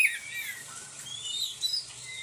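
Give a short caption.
Olive-winged bulbul (kapas tembak) singing loud and harsh.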